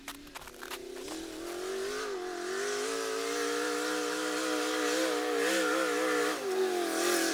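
Engine of a small-tire off-road race buggy revving up as it climbs, its pitch rising over the first few seconds, then held high and wavering. About two-thirds of the way through the pitch dips briefly, then picks up again.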